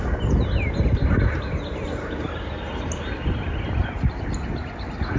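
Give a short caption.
Wind buffeting the microphone in gusts, with a rumble and a few low thumps. Small birds chirp and sing in short notes throughout.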